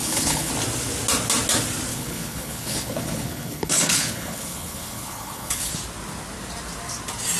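Flat metal spatula clinking and scraping against a steel karahi (wok) while chicken karahi is stirred and scooped out, with three quick clinks about one and a half seconds in and a louder one about four seconds in, over a steady low background noise.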